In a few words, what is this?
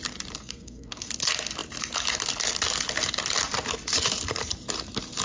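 card pack wrapper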